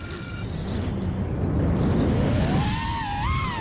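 Brushless motors of a 6S FPV freestyle quadcopter whining with the throttle. The pitch drops sharply at the start as the throttle is cut, stays low for about two seconds, then climbs back and wavers as throttle returns. Heavy wind and prop-wash rush on the onboard GoPro microphone.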